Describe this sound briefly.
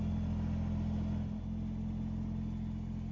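Compact tractor engine running.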